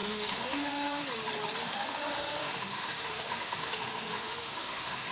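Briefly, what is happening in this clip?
Steady rushing of water gushing through a small rice-field ditch.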